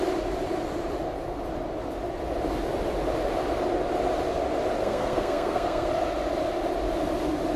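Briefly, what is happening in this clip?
SEPTA Market-Frankford Line subway car running at speed through the tunnel, heard from inside the car: a steady loud roar of wheels and motors with a humming tone.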